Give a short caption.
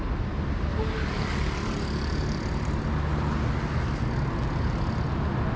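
Steady road traffic on a wide city avenue: a continuous rumble of cars and buses, with passing vehicles swelling up and fading several times.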